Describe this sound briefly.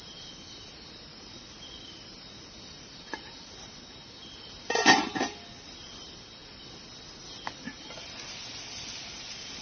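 Crickets trilling steadily.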